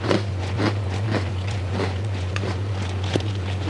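Close-miked chewing of a krupuk cracker: irregular crisp crunches, a couple a second, over a steady low hum.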